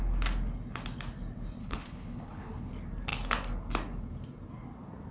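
Close-up eating sounds: a series of sharp wet smacks and crunches as a person bites and sucks at a piece of spicy sauced food held in chopsticks, with a quick cluster of three louder ones near the end.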